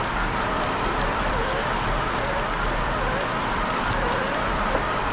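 Steady hiss of rain and running stream water, with a faint wavering tone that dips and rises about once a second.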